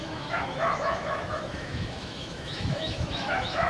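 Repeated short animal calls, becoming a quick run of about five a second in the second half.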